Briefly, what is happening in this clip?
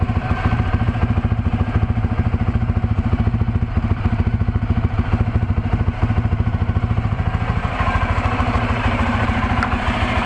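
Bajaj Pulsar N250's single-cylinder engine idling steadily.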